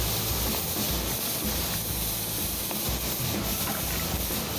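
A matrinxã splashing in shallow pond water as it is released by hand, over a steady loud hiss and low rumble.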